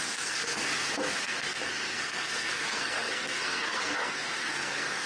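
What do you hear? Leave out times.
Brown sugar caramel sauce with butter, milk and nuts sizzling steadily in a pan over a high flame as the sugar melts, while it is stirred, the spoon knocking against the pan several times.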